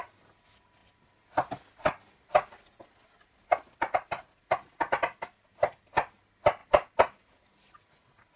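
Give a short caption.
Chef's knife dicing peeled vegetables on a wooden cutting board.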